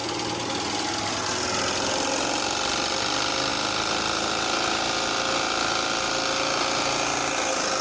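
Tigmax TH2900DXE portable generator's GX160 single-cylinder four-stroke petrol engine running steadily and loud, just started up.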